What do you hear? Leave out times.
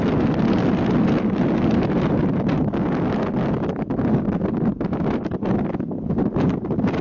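Strong wind buffeting the microphone in loud, uneven gusts.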